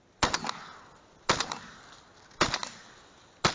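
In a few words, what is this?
shotgun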